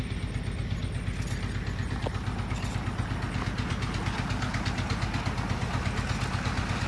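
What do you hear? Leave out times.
Engine of a tube-well pump running steadily, a low even hum with a rapid regular thump.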